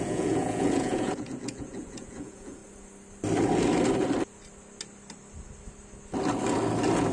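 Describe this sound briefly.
Power tools working a wooden axe handle in separate bursts, each starting and stopping abruptly. Among them is an electric drill press boring through the wooden handle scales, its motor holding a steady tone. Between the longer runs come several short spurts.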